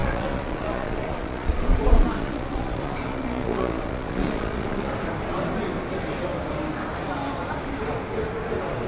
中正區黎明里, Taipei City - Shopping Street
walking in the Underground shopping street, Through a variety of different shops
Please turn up the volume a little
Binaural recordings, Sony PCM D100 + Soundman OKM II